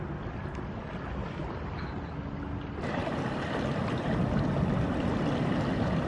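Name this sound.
water waves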